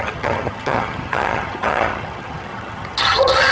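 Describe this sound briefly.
Kittens scrambling on wooden planks and a rope-and-plank ladder.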